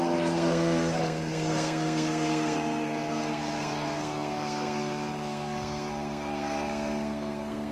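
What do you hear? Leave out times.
ZDZ 80 two-stroke petrol engine of a large radio-controlled model biplane (Aero A-34 Kos) in flight, its propeller drone shifting up and down in pitch several times as the throttle changes and the plane passes.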